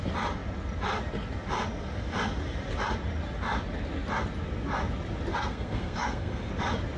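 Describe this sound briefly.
GWR Castle-class 4-6-0 steam locomotive 7029 Clun Castle working a train at low speed.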